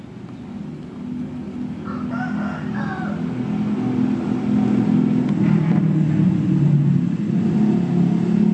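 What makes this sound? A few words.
rumble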